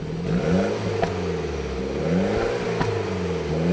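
BMW 116i's turbocharged 1.6-litre four-cylinder revved repeatedly while standing, its pitch rising and falling about three times. The active exhaust's vacuum valve is open, giving the loud tuned exhaust sound rather than the quiet stock one.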